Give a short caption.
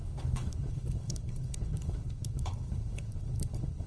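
Wood fire in a fireplace crackling, with irregular snaps and pops over a steady low rumble.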